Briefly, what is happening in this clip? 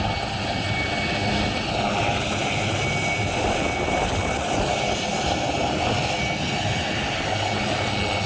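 RAF Puma helicopters running on the ground: loud, steady turbine and rotor noise with a thin high whine held over it.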